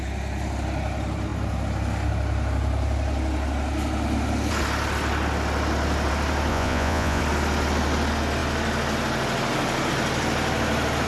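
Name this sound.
tractor engine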